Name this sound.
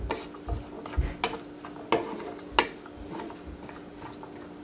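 stirring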